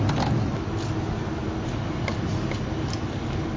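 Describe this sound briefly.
Steady low rumble of stall and street noise with a few scattered knocks of a cleaver on a wooden chopping block.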